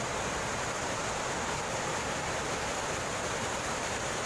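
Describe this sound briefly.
Swift river water rushing over rocks and a small waterfall, a steady rush that grows a little louder.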